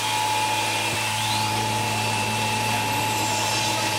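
YL 48152R+B CNC router's spindle running steadily as its bit cuts grooves into a wood panel: a continuous machine hum with a few steady higher tones over it.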